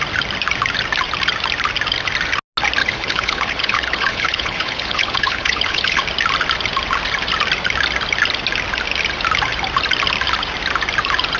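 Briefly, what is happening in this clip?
Water trickling and splashing steadily over a rock fountain, a dense patter of small drips and splashes.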